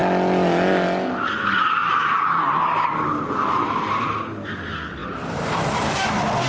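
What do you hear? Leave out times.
Rally cars driven hard through corners one after another, engines revving up and down through the gears, with tyre squeal as they slide.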